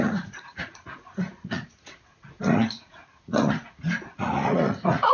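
Two small terriers, a West Highland white terrier and a black terrier, play-fighting, giving short growls and whines in irregular bursts, loudest near the end.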